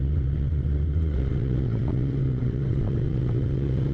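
Suzuki SV1000S's V-twin engine running steadily at cruising speed under road and wind noise.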